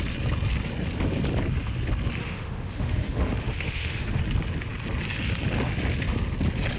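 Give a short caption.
Wind buffeting the microphone of a GoPro Hero 6 on a mountain bike riding fast along a singletrack trail. Under it run the rumble of the tyres on the dirt and occasional short knocks as the bike hits bumps.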